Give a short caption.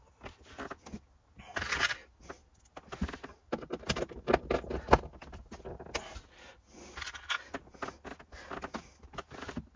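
Small screws being driven by hand with a magnetic screwdriver into a plastic socket surround, making irregular clicks, scrapes and small rattles.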